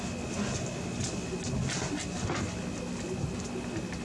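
A few light clicks and rustles as a bundle of PCIe power cables and their plastic connectors is handled and pushed into a GPU breakout board, over a faint steady hum and a thin high whine.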